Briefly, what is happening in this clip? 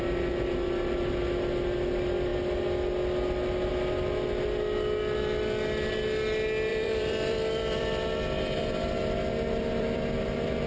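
Lotus Cup production race car's engine heard from inside the cockpit, pulling hard at high revs with its pitch climbing slowly.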